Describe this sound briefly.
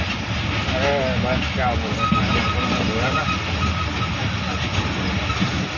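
Running noise of a moving passenger train, heard from the side of a coach: wheels rumbling steadily on the rails.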